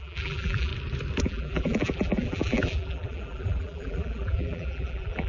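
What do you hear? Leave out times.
Riding noise from a Trek DS1 hybrid bicycle: tyres rolling on asphalt and wind over a handheld phone's microphone.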